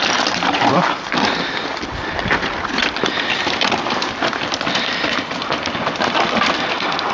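Mountain bike descending a rocky trail: tyres grinding over loose stones, with frequent irregular knocks and rattles from the bike over the rough ground.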